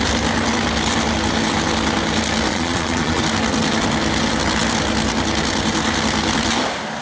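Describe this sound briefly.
Two nitro-burning Funny Car engines running loud and steady at the drag strip's starting line.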